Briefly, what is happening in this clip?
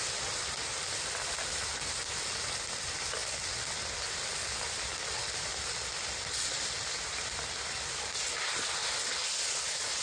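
Food sizzling as it fries in a hot pan: a steady hiss that swells louder now and then.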